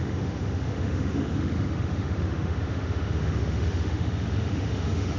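Steady low rumble of a diesel locomotive engine running, under an even hiss, growing slightly louder.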